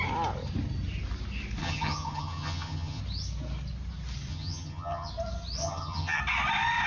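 Rooster crowing, loudest near the end, with small birds chirping in short rising notes about once a second.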